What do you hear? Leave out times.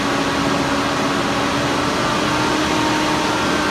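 Bitmain Antminer D3 X11 ASIC miner's cooling fans running under full mining load.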